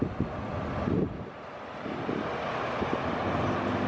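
Steady rushing traffic noise from the road, with a few faint knocks.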